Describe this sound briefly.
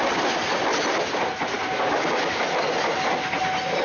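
Diesel-hauled passenger train passing close by.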